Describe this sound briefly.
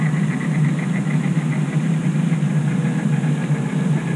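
OO gauge model Class 20 diesel and its mixed goods train running past close by.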